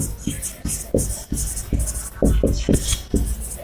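Marker pen writing a word on a whiteboard: a quick run of faint taps and scratchy strokes, loudest in a short cluster a little past halfway.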